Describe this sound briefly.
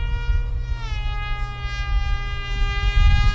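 Electric motor and propeller of a 3D-printed RC flying wing whining steadily in flight.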